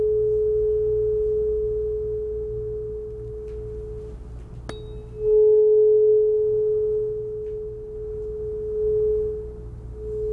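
A tuning fork tuned to the note A, from a chakra set, ringing one steady pure tone that slowly fades. Just after a light click it is struck again, about halfway through, and rings out loud once more, swelling and dipping as it is moved.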